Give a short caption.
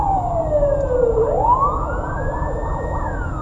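Police car siren wailing.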